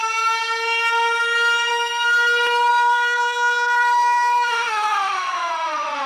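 Warning siren sounding one long wail that holds a steady pitch, rising slightly, for about five seconds, then glides down in pitch near the end.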